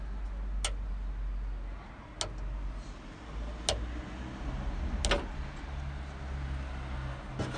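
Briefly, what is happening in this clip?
Hands handling car wiring and a rubber wiring gaiter.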